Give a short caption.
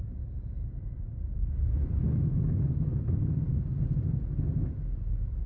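Car driving on wet pavement, heard from inside the cab.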